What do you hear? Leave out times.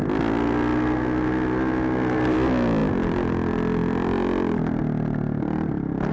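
Dirt bike engine revving under way, its pitch climbing and falling again and again.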